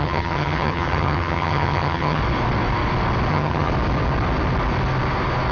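Quadcopter electric motors and propellers running in flight: a loud, steady buzz with a high whine that wavers slightly in pitch.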